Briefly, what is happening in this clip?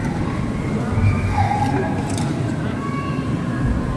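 Crowd murmuring and talking quietly inside a large church.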